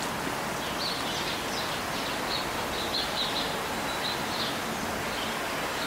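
Small birds chirping in quick, irregular short high notes over a steady background hiss of outdoor noise.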